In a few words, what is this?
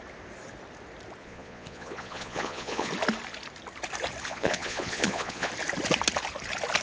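water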